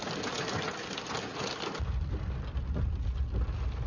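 Heavy rain drumming on a car's roof and windscreen, heard from inside the cabin. About halfway through it cuts abruptly to a low, steady rumble of the car's engine and road noise.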